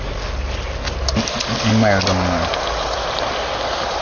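Pot of callaloo greens steaming on a coal stove: a steady low hiss, with a few light clicks and one short spoken word.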